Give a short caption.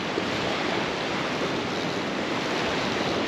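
Ocean surf washing steadily onto the beach, an even rushing noise with gentle swells in level.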